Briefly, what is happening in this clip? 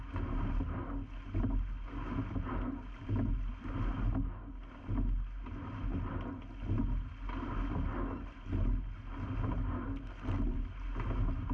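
A sculling racing shell moving through the water, with water rushing along the hull close to the microphone.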